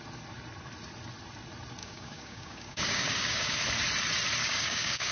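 Hot oil bubbling as flour-coated pork chop pieces deep-fry in a small pot. About two and a half seconds in it jumps to a louder, steady hissing sizzle.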